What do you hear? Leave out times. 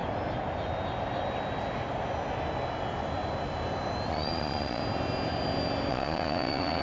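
Electric motor and propeller of a Durafly 1100mm Corsair RC model plane in flight.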